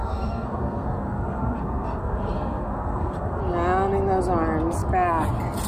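Steady low background rumble, with a long wavering voice-like call about three and a half seconds in and a short falling one just after.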